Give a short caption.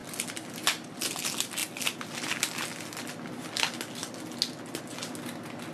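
Plastic shrink-wrap being torn and peeled off a CD case, with irregular crinkling and crackling that goes on all through, in sharper bursts here and there.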